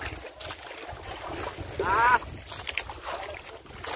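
Sea water splashing and slapping against a small bamboo-outrigger boat, with wind on the microphone. About two seconds in comes a short, loud call from a voice.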